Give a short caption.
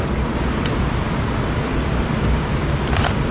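Screwdriver prying and scraping at the glued-on rubber base of an Apple Wi-Fi base station: scattered faint clicks.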